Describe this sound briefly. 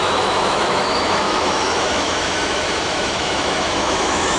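Airbus A320-214's CFM56 turbofan engines at takeoff thrust as the jet accelerates down the runway.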